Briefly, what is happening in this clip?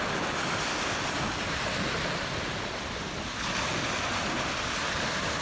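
Small sea waves breaking and washing up a pebble beach.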